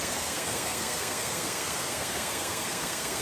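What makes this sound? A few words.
waterfall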